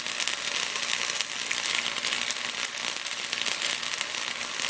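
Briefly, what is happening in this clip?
Flux-core arc welding: the arc crackles and hisses steadily as a bead is run on 1/8-inch steel.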